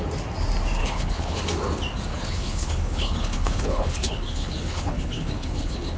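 Backyard chickens clucking softly while they forage, with short high chirps scattered throughout, over a steady low rumble.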